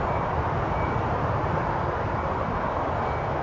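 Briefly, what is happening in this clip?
Steady distant engine rumble that holds level throughout, with faint short high-pitched tones here and there.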